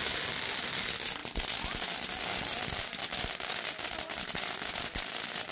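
Ground fountain fireworks spraying sparks: a steady hiss thick with rapid crackling.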